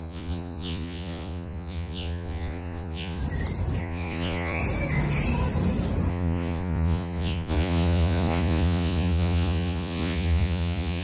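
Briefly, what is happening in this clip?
Skewered beef liver and lamb fat-tail sizzling and crackling over hot charcoal in a mangal.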